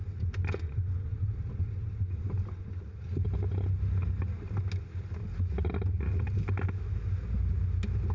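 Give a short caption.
Jeep Cherokee XJ crawling off-road, heard from a camera mounted underneath: a steady low engine and drivetrain drone, with frequent knocks, clatter and crunching as the tyres roll over leaves and sticks.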